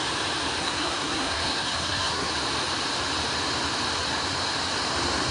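FM radio hissing between stations: steady, even static as the tuner dial is turned slowly across an empty stretch of the FM band.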